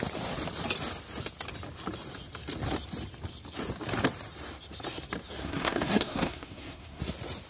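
Irregular rustling and crinkling of camping gear and a soft bag being handled, with scattered light clicks and knocks.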